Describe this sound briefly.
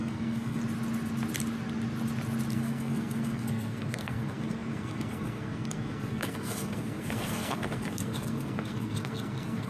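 Scattered small metal clicks and taps from cast-iron lathe carriage parts and a screwdriver being handled and fitted together.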